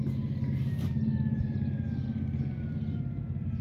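Steady low mechanical hum, with a faint whine that falls slowly in pitch.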